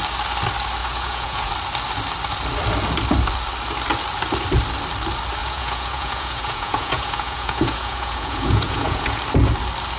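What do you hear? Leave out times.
Chicken barbecue skewers sizzling in a closed electric contact grill.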